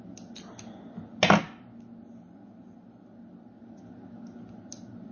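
Light clicks and ticks of thin craft wire being twisted into a loop with needle-nose pliers, with one louder metal clack about one and a half seconds in and a single small tick near the end.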